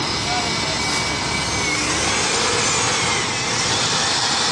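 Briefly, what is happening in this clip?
City buses driving out of a bus station exit and passing close by, their engines running over steady street traffic.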